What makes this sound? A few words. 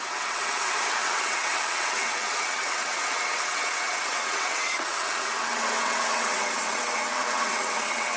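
table saw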